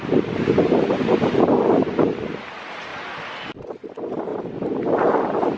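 Wind buffeting the camera microphone in irregular gusts, dipping briefly about three and a half seconds in.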